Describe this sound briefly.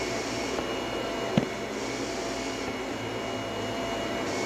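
Shark corded upright vacuum cleaner running steadily on carpet, a constant motor whine over its suction rush.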